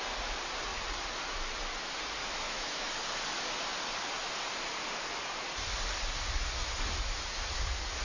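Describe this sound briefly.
Steady rush of the Tsugane-otoshi waterfall, an even hiss of falling water.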